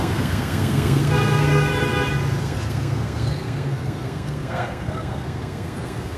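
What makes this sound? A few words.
street traffic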